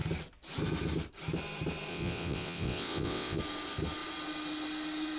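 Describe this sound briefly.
Cordless power driver running in reverse, backing a wood screw out of the roof eave.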